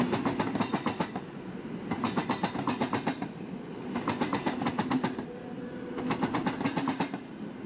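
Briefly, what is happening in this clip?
PKP electric multiple unit passing close by.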